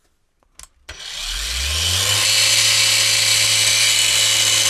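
Ferrex 40 V cordless angle grinder with a flap disc fitted, switched on about a second in and spinning up, its motor pitch rising over about a second, then running at full speed with a loud high whir that steps up about two and a half seconds in. It is switched off at the very end. The owner finds the sound not that powerful.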